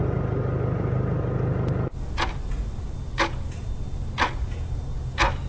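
Countdown ticking effect: four sharp clock-like ticks, one a second, over a faint low hum, starting after a low steady hum.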